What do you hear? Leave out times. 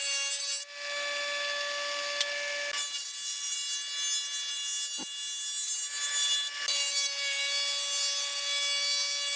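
Hitachi combination jointer-thickness planer running with a steady high whine while its cutterhead planes boards.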